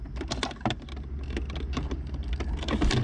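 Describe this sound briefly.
Quick irregular clicks, taps and rattles of a screwdriver working against plastic and metal down in a car's center console while the automatic shift lever is jiggled. The shift-lock cable is being pulled aside by hand to release a lever stuck in park after its plastic interlock piece broke.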